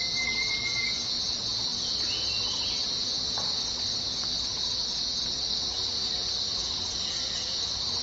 種瓜路, 埔里鎮桃米里 - Morning in the mountain
Early morning, Bird calls, Morning in the mountain
Zoom H2n MS+XY